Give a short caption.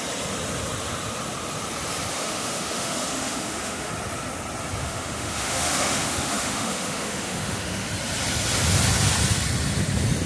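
Black Sea surf: waves breaking and washing up over sand and rocks in a continuous rush.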